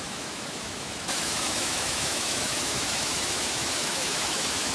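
Water pouring over a stacked-stone waterfall into a pool, a steady rushing; about a second in it turns louder and hissier.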